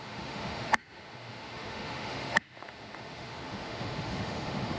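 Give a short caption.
Steady rushing wind noise on the microphone, broken by five sharp clicks; after each the noise drops suddenly and slowly swells back.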